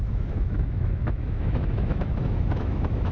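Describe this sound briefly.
Steady wind buffeting on the microphone of a camera mounted outside a moving 2003 Subaru Forester, over a low road rumble as the car drives on a snow-covered road.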